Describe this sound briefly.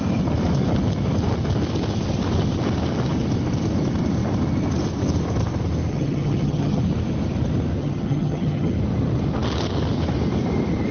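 Motorcycle riding at road speed: steady wind rush on the microphone, with the engine running underneath.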